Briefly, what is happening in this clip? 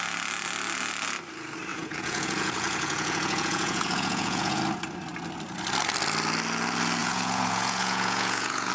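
Lifted mud-bog Jeep's engine revving hard as it ploughs through a mud pit, the revs dropping and climbing again several times, with a loud rush of splashing mud and water.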